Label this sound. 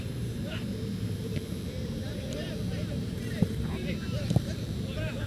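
whistle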